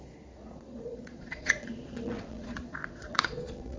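A few light plastic clicks and taps as fingers handle and press the black spring cassette of a tape measure into its housing.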